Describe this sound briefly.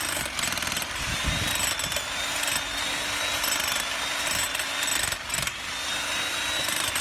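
Bosch electric demolition hammer breaking into rocky ground with rapid, continuous hammering.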